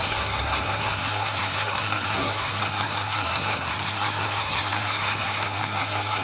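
Sinotruk HOWO 371 hp truck's diesel engine idling steadily with a constant low hum.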